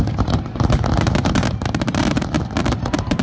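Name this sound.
fireworks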